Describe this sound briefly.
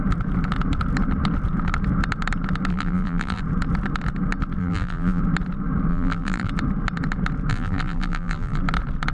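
Steady rush of wind on the microphone of a camera riding on a bicycle at race speed, with frequent small rattling clicks from the bike and mount over the road.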